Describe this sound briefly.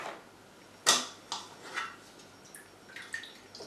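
Wet tea bags being pressed out with a spatula against the stainless-steel bowl of a Krups Prep and Cook kitchen machine and lifted out dripping. There are a few short, sharp sounds.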